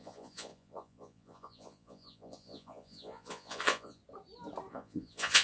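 Rapid gulping and swallowing as water is drunk straight from plastic bottles, with the thin plastic crackling sharply a few times as a bottle collapses. A small bird chirps over and over in the background.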